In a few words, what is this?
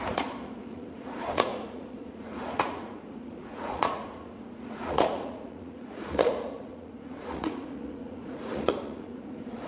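scrub brush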